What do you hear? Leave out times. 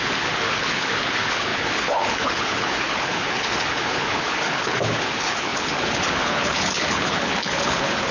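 Steady rain falling.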